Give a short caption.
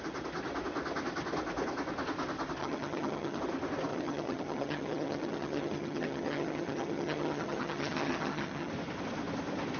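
Steam-hauled train running at speed: a steady rush of wheel and wind noise with rapid clattering of the wheels over the rails.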